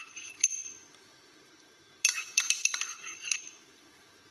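Kitchen utensils clinking against a glass mixing bowl and dishes: a couple of sharp clinks at the start, then a quick run of clinks in the middle.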